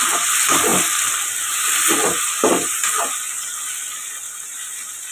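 Sliced onions and curry leaves sizzling in hot oil in a non-stick frying pan, the sizzle slowly dying down. A metal perforated ladle scrapes and knocks against the pan a few times as the onions are stirred.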